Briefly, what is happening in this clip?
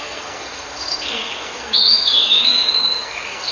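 Birds chirping and calling, with repeated short swooping calls.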